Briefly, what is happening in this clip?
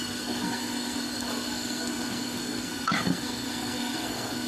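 Hot-air rework station blowing on a phone motherboard's CPU chip: a steady blower hum with an air hiss and a few sharp clicks.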